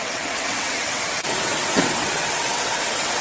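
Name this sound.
machinery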